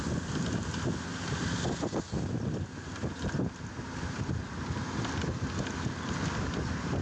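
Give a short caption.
Steady mix of wind rushing in at the open side window of a moving bus and the bus's diesel engine running at cruising speed.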